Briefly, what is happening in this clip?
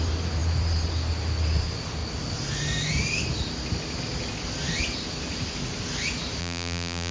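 Forest ambience.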